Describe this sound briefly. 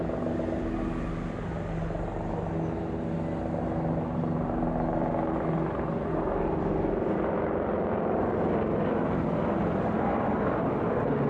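Lockheed Super Constellation's four Wright R-3350 radial piston engines droning at climb power just after takeoff.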